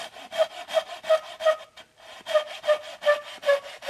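Handsaw cutting through a dried spruce pole, in quick back-and-forth strokes about two and a half to three a second, with a brief pause about two seconds in.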